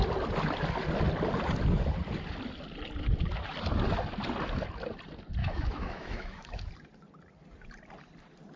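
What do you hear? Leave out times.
Water splashing and sloshing as a hooked eel-like fish thrashes at the surface, with wind buffeting the microphone.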